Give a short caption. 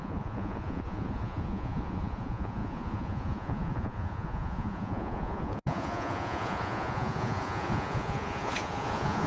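Wind rushing over the microphone with road and traffic noise while riding a Kaabo Wolf King GT electric scooter fast.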